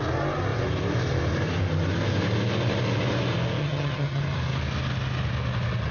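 A pack of dirt-track open-wheel modified race cars running at racing speed, their engines a steady loud drone that swells as they pass closest about one and a half to two and a half seconds in, then holds on as they go into the turn.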